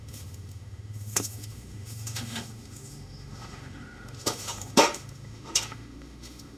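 Wood fire burning in a round steel stove: a low steady rumble with a few sharp cracks, the loudest about five seconds in.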